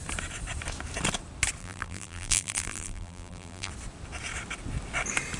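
Handling noise from a camera being picked up and repositioned: irregular clicks, knocks and rubbing, with a few sharper clicks about one and a half to two and a half seconds in.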